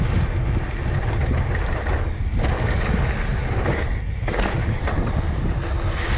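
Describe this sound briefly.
Mountain bike ridden fast down a dirt trail: a continuous rush of wind buffeting the action camera's microphone, mixed with tyre noise and the bike rattling, with a few brief dips.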